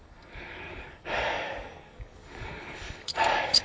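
A man breathing heavily, with two loud breaths about two seconds apart and a few small clicks near the end.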